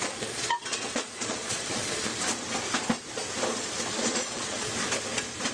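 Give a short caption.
Food sizzling steadily in a hot pan.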